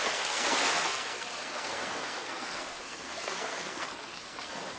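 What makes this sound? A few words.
ocean waves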